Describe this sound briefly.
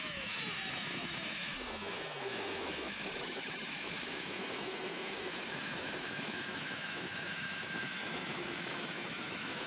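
Learjet 25's General Electric CJ610 turbojet running on the ground, loud and steady.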